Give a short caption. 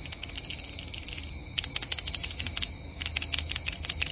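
Worn hydraulic roller lifter from an L86 6.2 V8 shaken by hand, rattling with rapid metallic clicks in about four short bursts: the slop worn into its chewed-up roller.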